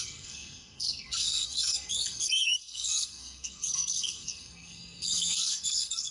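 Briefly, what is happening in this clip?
Lorikeets calling in repeated loud, noisy bursts of chatter.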